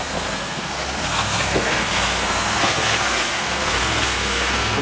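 Land Rover four-wheel drive's engine pulling under load as it drives through a creek crossing, with water rushing and splashing around the vehicle. The splashing is loudest through the middle and drops off sharply near the end.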